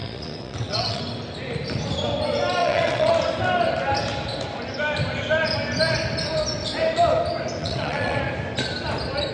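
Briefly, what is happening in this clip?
Basketball game play in a gymnasium: a ball bouncing on the hardwood floor in repeated short thuds, under indistinct shouts and chatter from players and onlookers, echoing in the large hall.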